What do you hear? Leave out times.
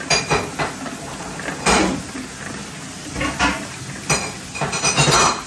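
Two poodles eating from ceramic plates on a stone floor: irregular clinks and knocks of the plates as the dogs nudge and lick them.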